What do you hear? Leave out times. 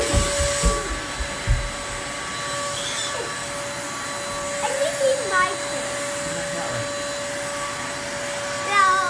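Corded Dirt Devil handheld vacuum running steadily, its motor giving a constant, even whine.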